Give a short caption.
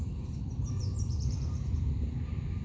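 Outdoor pond-side ambience.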